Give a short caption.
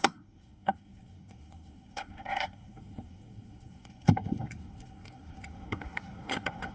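Steel parts of a hydraulic excavator thumb (cylinder, bracket, bolts) clinking and knocking as they are handled and fitted by hand: irregular sharp taps and clanks.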